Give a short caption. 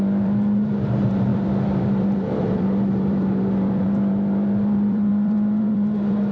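Fiat Grande Punto Abarth's 1.4 T-Jet turbocharged four-cylinder engine under load on a track lap, heard from inside the cabin.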